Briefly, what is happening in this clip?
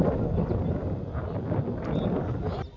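Wind buffeting the microphone, mixed with indistinct shouting from players and spectators around the pitch.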